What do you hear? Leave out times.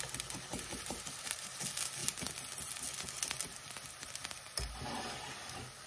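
Crepe batter sizzling and crackling in a hot frying pan, with many small pops.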